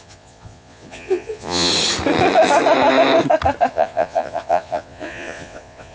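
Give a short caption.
Two cats play-fighting. Soft scuffling early on.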